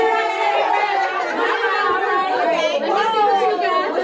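Excited chatter of several women's voices talking and calling out over one another, with a few drawn-out, gliding calls.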